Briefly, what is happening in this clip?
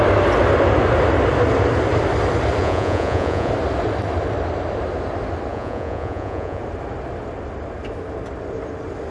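Boeing 787-8 airliner's Rolls-Royce Trent 1000 jet engines roaring through the landing rollout.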